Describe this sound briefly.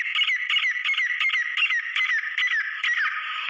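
Female grey francolin calls: rapidly repeated high notes in a loud, hissy recording. The calling stops abruptly several times.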